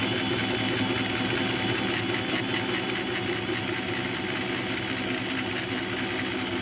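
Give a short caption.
Parkside PBSA 12 D4 12-volt cordless drill in first gear boring a 45 mm Forstner bit into wood, its motor running steadily under heavy load with the bit cutting. The bore is far beyond the drill's rated 25 mm, and the drill is straining a little.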